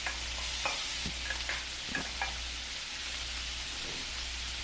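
Diced onions sizzling in hot oil in a nonstick pan as sliced mushrooms are tipped in, with a few light taps scattered through and a sharper knock near the end.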